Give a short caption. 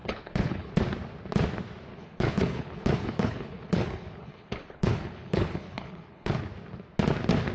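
Daytime aerial fireworks shells bursting in the sky: a few separate loud bangs, each dying away with an echo.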